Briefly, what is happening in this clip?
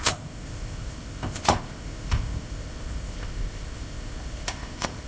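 A handful of light, sharp plastic clicks and taps from hands working over a stripped-down Toshiba Satellite C670D laptop, around its keyboard well and ribbon-cable connectors.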